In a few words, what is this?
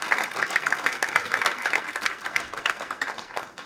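applause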